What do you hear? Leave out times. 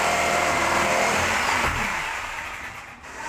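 Electric jigsaw cutting through a kitchen countertop, running steadily.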